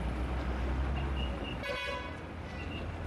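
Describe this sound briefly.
Steady road-traffic rumble with several short vehicle horn toots.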